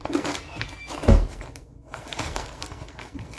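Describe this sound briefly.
Scissors snipping through the top of a large paper bag of all-purpose flour, with the paper crinkling and rustling as the bag is handled.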